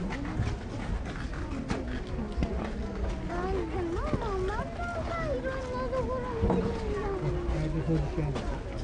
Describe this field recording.
gardens sonority, after the rain, murmur of people